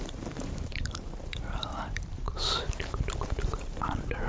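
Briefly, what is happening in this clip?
Close-up ASMR mouth sounds right at the microphone.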